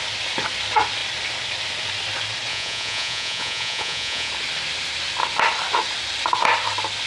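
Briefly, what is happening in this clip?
Kitchen knife chopping green beans on a wooden cutting board.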